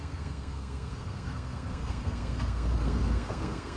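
Lorry engine running under way, heard from inside the cab as a low rumble that builds up and then falls back suddenly about three and a half seconds in.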